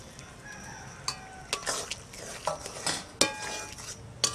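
Fried small prawns slid off a brass plate into a metal kadai of simmering curry, then a metal spatula stirring and knocking against the kadai, with several sharp clinks that ring briefly.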